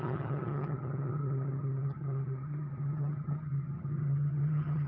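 Epson L120 inkjet printer's internal motor running with a steady low hum as the printer cycles, changing slightly in tone about two and a half seconds in.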